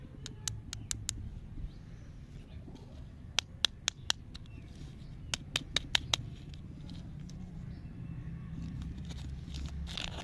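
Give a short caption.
Plastic candy wrapper handled and torn open by hand: three quick runs of sharp crinkling clicks.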